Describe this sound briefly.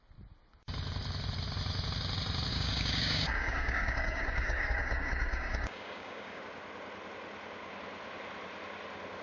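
Motorcycle riding noise, engine and wind buffeting the microphone, in several abrupt cuts.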